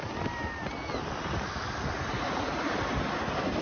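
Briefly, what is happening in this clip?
Rushing wind on the microphone and a snow tube sliding fast down a packed-snow tubing lane, with a few brief high squeals.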